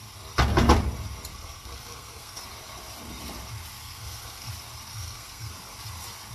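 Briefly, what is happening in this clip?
Chicken pieces sizzling as they fry in a pan on a gas hob while a utensil stirs them.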